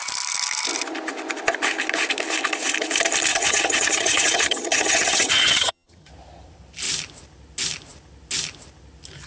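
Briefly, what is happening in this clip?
Hands squeezing an inflated yellow slime.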